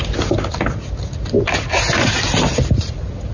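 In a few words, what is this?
book pages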